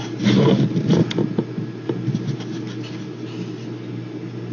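Light handling noise of small wooden model-ship parts being fitted by hand: a cluster of soft taps and rustles in the first second or so, then a few faint clicks, over a low steady hum.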